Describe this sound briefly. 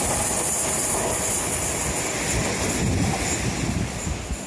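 A Great Western Railway Intercity Express Train running on the seawall railway line, mixed with waves breaking on the shore and wind on the microphone.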